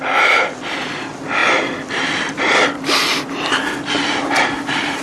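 A man breathing heavily and quickly through an open mouth, one audible breath after another, over a faint steady hum.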